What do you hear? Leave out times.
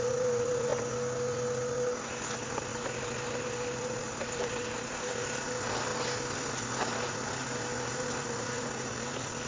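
Red Sanyo drum vacuum cleaner running steadily with a whine as its floor nozzle is worked over plastic artificial grass.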